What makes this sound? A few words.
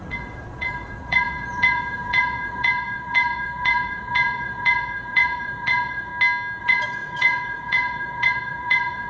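level crossing bell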